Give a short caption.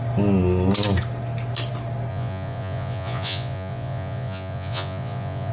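Close mouth sounds of a man eating turkey wing.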